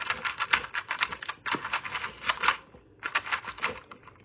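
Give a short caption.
GAN 2x2 speed cube being turned by hand: its plastic layers clicking in a rapid run.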